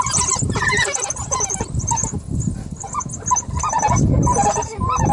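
A pack of African wild dogs at a kill, twittering with many short, high chirps while they feed and jostle. There is heavy scuffling close by, loudest from about three and a half seconds in.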